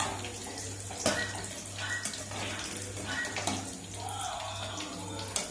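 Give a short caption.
Chicken pieces deep-frying in hot oil in a metal kadai, sizzling steadily, with a few sharp clinks of a wire-mesh skimmer against the pan as the fried pieces are scooped out.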